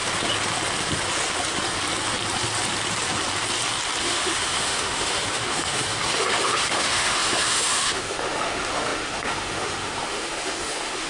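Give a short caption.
Chili sauce sizzling and bubbling in a pan over a wood fire: a steady hiss that shifts in level a few times, with a few sharp clicks.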